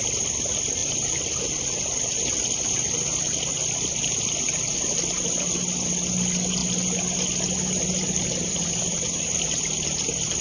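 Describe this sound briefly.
Steady trickle of water in a small ditch.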